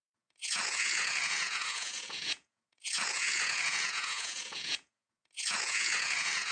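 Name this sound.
scraping sand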